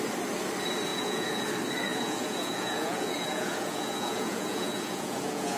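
Steady background din of a roadside food stall, with faint voices and a thin high whine held from about half a second in until near the end.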